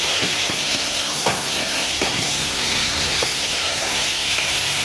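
Marinated goat meat and lemongrass sizzling in hot oil in a steel wok, stir-fried with a metal ladle that clicks and scrapes against the pan. This is the searing stage, where the meat is seared until it firms up.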